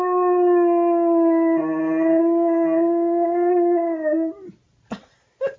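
A husky howling: one long, steady howl held for about four and a half seconds that dips in pitch as it ends. Two short sounds follow near the end.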